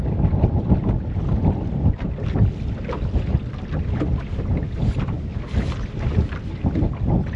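Wind buffeting the microphone: a loud, uneven low noise that rises and falls in small gusts.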